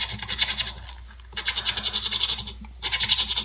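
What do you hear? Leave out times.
Scratch-off lottery ticket being scratched with a round coin-style scratcher, rapid back-and-forth strokes rubbing off the latex coating. The scratching comes in four runs with short pauses between them.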